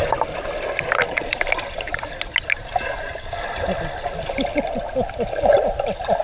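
Waterproof camera plunging into a swimming pool with a splash, then muffled underwater gurgling and bubbling with scattered clicks from swimmers moving in the water.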